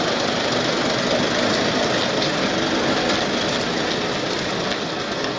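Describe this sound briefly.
Ambulance van's engine running as it moves off, heard under a steady, even hiss of outdoor noise, with a few faint clicks.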